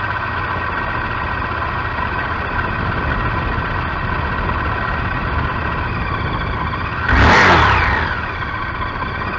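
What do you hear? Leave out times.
Honda Varadero XL1000's V-twin engine running steadily while riding, heard from a bike-mounted microphone along with wind and road noise.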